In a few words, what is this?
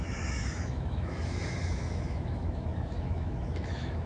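breathing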